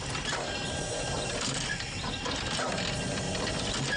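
Replica of Trevithick's high-pressure steam locomotive working slowly: its engine and rods clank and puff in a regular beat, about once a second.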